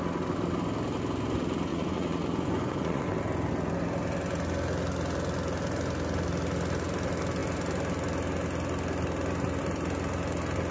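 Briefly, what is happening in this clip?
Boat engine running steadily at an even speed.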